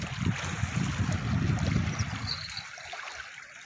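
Small waves lapping and trickling over the pebbles at the water's edge, with a low rumble for the first two and a half seconds.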